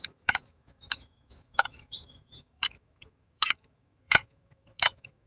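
About a dozen sharp, irregular clicks and taps of a metal spoon against a plate of fish kinilaw, spaced roughly half a second to a second apart.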